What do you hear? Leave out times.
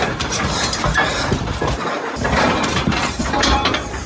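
Metal scaffolding being climbed: irregular clanks and knocks from the ladder rungs and frame, with scuffing and rattling in between.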